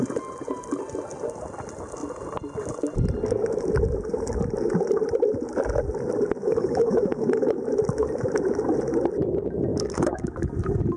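Underwater sound picked up by a camera in its housing while snorkeling over a coral reef: a muffled rush and rumble of water with a fine, continuous crackle.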